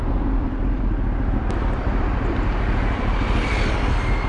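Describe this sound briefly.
Sport motorcycle riding on a highway, heard from the rider's position.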